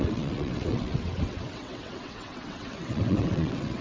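Torrential wind-driven rain in a violent storm: a dense, steady hiss of rain, with two low rumbling surges, one just after the start and one around three seconds in.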